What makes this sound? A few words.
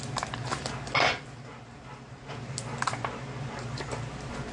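slime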